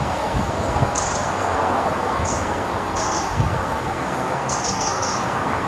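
Outdoor woodland ambience: short, high-pitched chirps of small birds recur every second or so over a steady background hiss, with occasional low rumbles. The sound cuts off abruptly near the end.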